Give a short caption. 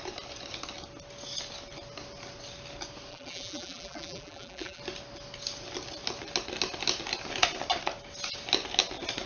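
Hand whisk beating thick chocolate brownie batter in a mixing bowl, its wires clicking and scraping against the bowl in quick strokes.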